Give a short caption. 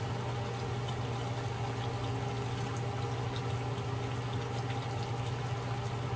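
Chicken curry simmering in a frying pan, a soft bubbling over a steady low hum.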